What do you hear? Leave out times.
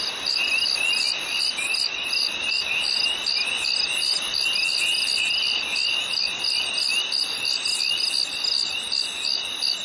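Crickets chirping on a summer night: one chirps in a steady, evenly spaced pulse, and a lower-pitched insect trills more roughly alongside, over a soft background hiss.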